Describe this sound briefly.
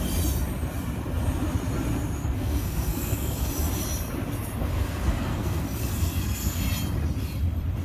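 Double-stack intermodal freight train's well cars rolling past at close range: a steady heavy rumble of wheels on rail.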